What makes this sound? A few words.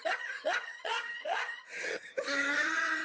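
laughter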